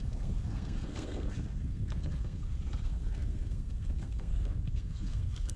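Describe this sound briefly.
Wind buffeting the microphone aboard a small fishing boat, a heavy steady rumble, with scattered light knocks and taps throughout.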